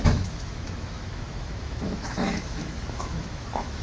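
A dull thump just after the start, then softer scuffing sounds and a few small clicks as a dog noses at a cooked pork trotter lying on concrete.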